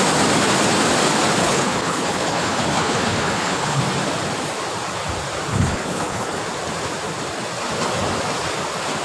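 Sea surf washing in, loudest at the start and easing off, with wind, and a brief low thump about five and a half seconds in.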